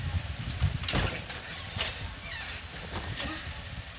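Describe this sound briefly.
Footsteps, bumps and knocks of a person stumbling about a small room over a steady low rumble.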